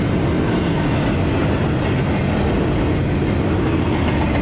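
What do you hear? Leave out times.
Double-stack container train's loaded well cars rolling past close by: a steady loud rumble of steel wheels on the rails, with scattered clicks as the wheels pass over the track.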